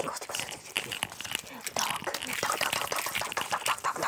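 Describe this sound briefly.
Pen scribbling fast and hard on lined loose-leaf paper, a continuous rapid scratching made of many quick strokes.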